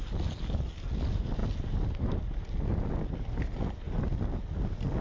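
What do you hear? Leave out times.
Cyclocross bike ridden fast over a bumpy dirt track: tyres rumbling on the ground and the bike rattling, with frequent knocks from the ruts, under heavy wind buffeting on the action camera's microphone.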